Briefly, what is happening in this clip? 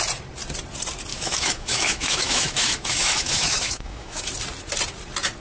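Aluminium foil crinkling and tearing in a quick series of faint crackles as it is peeled off stainless steel cake rings.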